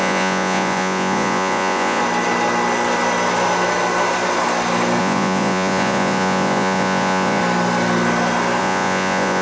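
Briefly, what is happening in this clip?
Supermax YCM-40 CNC knee mill's spindle running as an end mill cuts an aluminium part: a steady machining drone with several held tones that shift a few times as the cut changes.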